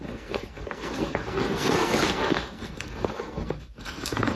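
Backpack being handled and turned upright on a table: irregular rustling of its fabric with a few light knocks and clicks from straps and buckles.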